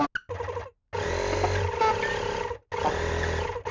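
Small twin-tank electric air compressor running with a steady motor hum, together with a sustained low saxophone note that switches it on. The sound cuts off abruptly and restarts several times.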